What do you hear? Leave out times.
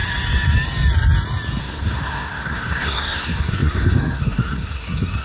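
Small electric motor and geartrain of an FMS FCX18 K10 1/18-scale RC crawler whining, the pitch rising and falling with the throttle.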